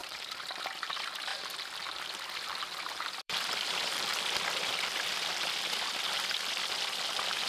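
Fish steaks frying in hot oil in a wok: a dense, even sizzle and crackle. It cuts out for an instant about three and a half seconds in, then comes back louder.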